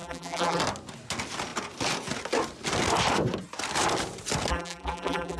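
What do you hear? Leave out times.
Handling noise from rummaging among goods on cramped store shelves: an irregular run of thunks, knocks and rustling, loud and close to the microphone.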